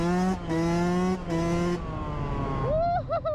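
Yamaha YZ125 125cc single-cylinder two-stroke, with a plain exhaust and no turbo whistle, accelerating hard through the gears. Its pitch climbs and drops briefly at each of three upshifts, then it comes off the throttle about two seconds in. Near the end come a few quick throttle blips.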